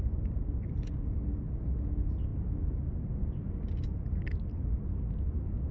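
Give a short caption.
Cat eating dry kibble from a metal tray, short crisp crunches now and then, over a steady low rumble.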